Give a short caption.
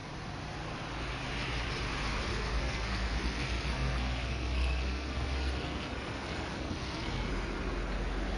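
Roadside traffic noise from passing vehicles.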